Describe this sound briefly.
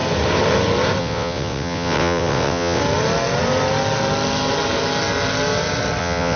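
Several full-size pickup truck engines revving in a demolition derby. Their pitch rises and falls as the trucks accelerate, brake and ram one another, with a steady low rumble underneath.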